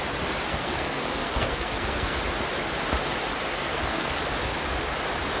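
Steady rushing of a creek flowing beneath the bridge, an even hiss without breaks.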